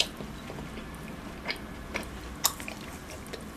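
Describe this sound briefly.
Close-up chewing of fried cheese balls.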